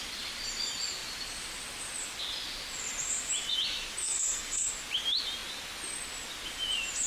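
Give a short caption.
Several birds chirping, with short high calls, quick trills and sliding notes that overlap all through, over a faint steady hiss.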